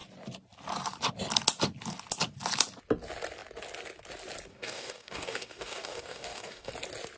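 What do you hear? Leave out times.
Hands squeezing, poking and stretching slime, with sticky crackles, pops and tearing sounds in quick uneven runs. The texture changes as different slimes are handled.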